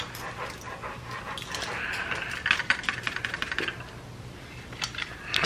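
Dry rice grains pattering and rattling as a DJI Mavic Pro drone is lifted and turned over a tub of uncooked rice, with a rapid run of small clicks about two and a half seconds in.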